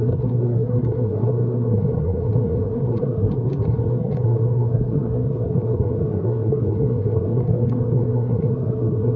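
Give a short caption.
Cabin drone of an ATR 72-600's turboprop engines and propellers in the climb after take-off: a steady low hum with a faint thin whine above it.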